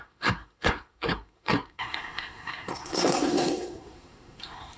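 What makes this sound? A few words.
knife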